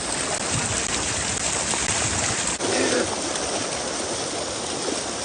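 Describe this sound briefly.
Steady rush of water flowing over rocks in a shallow mountain stream, an even, continuous hiss.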